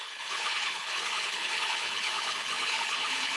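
Small electric winch on a radio-controlled crawler truck running under load, reeling in its cable to lift a heavy steel model excavator. The motor and gear noise comes up about half a second in, holds steady and stops abruptly.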